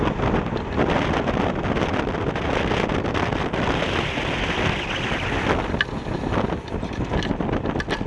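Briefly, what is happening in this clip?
Wind buffeting a GoPro microphone side-mounted on a Kaabo Wolf King GT electric scooter riding at speed: a steady, loud low rush that dips briefly a couple of times.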